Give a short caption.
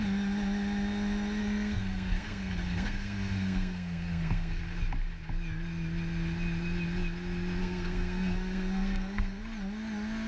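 A race car's engine is heard from inside the cockpit at full speed. It holds high revs.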